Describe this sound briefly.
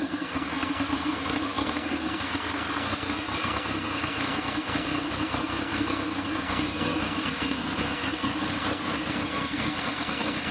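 Turbocharged Honda K-series engine in a Toyota MR2 running steadily at idle during its first start-up after the engine swap.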